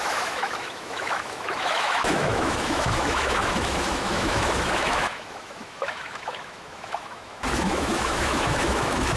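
Kayaks on a lake: water splashing and rushing from paddling, with wind rumbling on the microphone. It drops quieter for about two seconds past the middle, then comes back.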